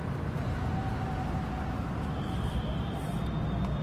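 Steady low outdoor background rumble, with a faint thin tone in the middle and a faint high tone in the second half.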